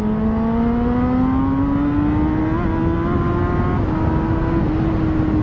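Kawasaki Ninja ZX-10R inline-four engine heard from the rider's seat while under way. The note climbs slowly as the bike gains speed, then holds steady, over a constant rush of wind. The sound cuts in abruptly just after the start.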